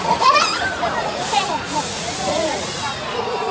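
Children's voices, high-pitched calls and chatter rising and falling in pitch, without clear words, with a brief hiss a little past the middle.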